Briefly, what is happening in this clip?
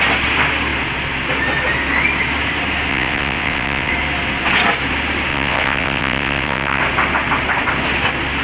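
Kobelco SK50 mini excavator's diesel engine running steadily under load as it crawls up a steel loading ramp, with repeated clanks and knocks from its steel tracks on the ramp.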